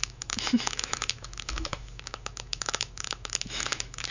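Close-up crinkling and crackling: a rapid, dense run of small clicks as a small object is handled and scratched right against a condenser microphone.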